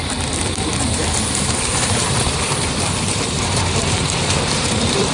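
Model railway goods wagons rolling past on the track: a steady rumble of small metal wheels on rail, with a few light clicks over rail joints.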